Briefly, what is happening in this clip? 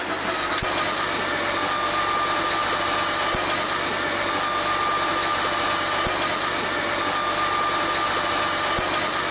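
Rally car's engine heard from inside the cabin, running hard and steady for long stretches.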